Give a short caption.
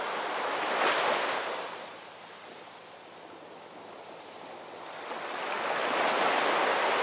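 Ocean surf on a beach: a continuous wash of waves.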